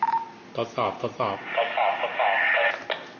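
A single short beep as the push-to-talk button in the Zello app is pressed, followed by a man's voice saying 'test, test' in Thai.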